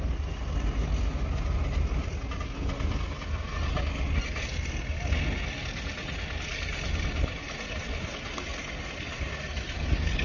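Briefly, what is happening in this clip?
Diesel engine of a multi-axle modular heavy-load transporter running steadily with a low rumble as the transporter rolls slowly onto a steel loading ramp.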